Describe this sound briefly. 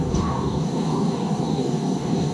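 Birds calling faintly over a steady low rushing noise.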